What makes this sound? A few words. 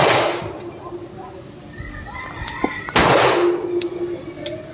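pistol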